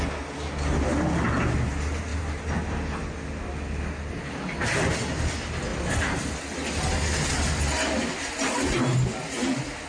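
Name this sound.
excavator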